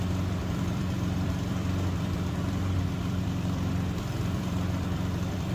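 Push mower's small single-cylinder engine running steadily, then cutting off abruptly near the end.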